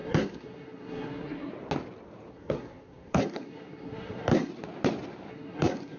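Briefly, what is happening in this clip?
Fireball (cosmos) consumer fireworks cake firing its shots in sequence.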